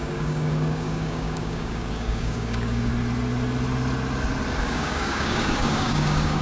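A vehicle engine idling steadily with a low hum that shifts slightly in pitch now and then, with a few faint bird chirps.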